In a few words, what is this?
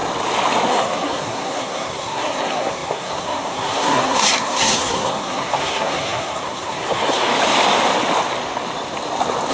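ocean waves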